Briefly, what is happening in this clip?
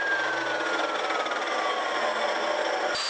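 Evolution S355CPSL cold-cut metal chop saw running with a steady high whine while its blade cuts through square steel tubing, with a constant scraping rasp of the cut.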